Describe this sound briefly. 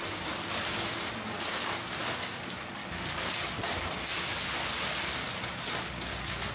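Plastic packaging rustling and crinkling as plastic-bagged bundles of clothing are handled and pulled from a plastic-wrapped bale, with a few sharper crackles.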